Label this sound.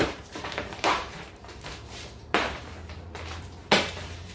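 rug handling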